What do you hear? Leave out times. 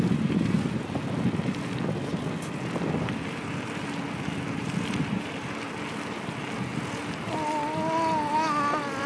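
Wind buffeting a phone microphone on a moving bicycle, an uneven low rumble.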